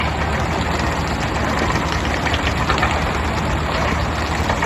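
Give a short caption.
Steady rain-like hiss of a pole-and-line fishing boat's water sprayers spraying over the sea, with the boat's engine humming steadily underneath and a few faint clicks and slaps.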